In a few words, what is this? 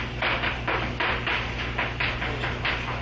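chalk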